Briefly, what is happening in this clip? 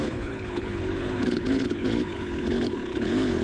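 2019 KTM 300 XC's two-stroke single-cylinder engine revving up and down continuously as the throttle is worked.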